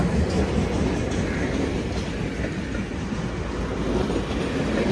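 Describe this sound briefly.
A passenger train of coaches passing close by.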